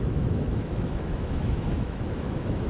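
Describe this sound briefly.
Wind rushing over the microphone of a paraglider in flight, a steady low rush. A paragliding variometer beeps a few times.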